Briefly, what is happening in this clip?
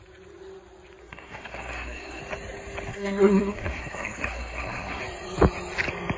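Bumblebees buzzing steadily around their dug-open underground nest, the colony disturbed by the excavation.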